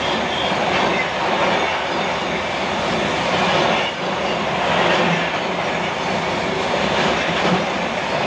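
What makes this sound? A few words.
train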